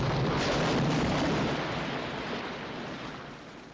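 Deep rumble of a multi-storey building collapsing in an explosive demolition, fading away over the second half.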